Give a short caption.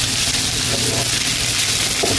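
Fried rice with vegetables sizzling in a pan over a freshly raised flame, while a wooden spatula stirs and scrapes through it with a few short knocks.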